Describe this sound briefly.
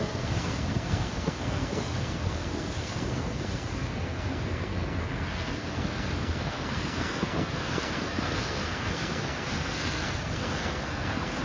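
Wind buffeting the microphone and sea water rushing and splashing past a moving boat, over a low steady hum.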